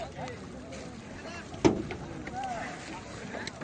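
Men's voices calling and talking over the water, with a steady wash of water and wind noise. One sharp knock or slap, the loudest sound, comes a little under two seconds in.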